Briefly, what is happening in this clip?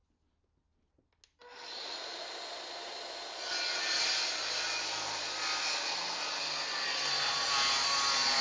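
Handheld cordless circular saw making two cuts through a timber stair string.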